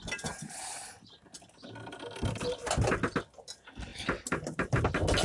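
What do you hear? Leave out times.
Metal clanks, clicks and scrapes from the tilt cab of a JAC N55 electric truck as its latch is released and the cab is tipped forward on its hinges.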